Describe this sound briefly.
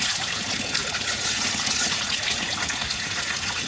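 Spring water running from a small pipe and splashing onto rocks.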